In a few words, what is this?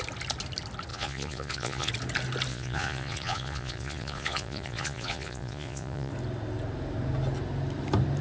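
water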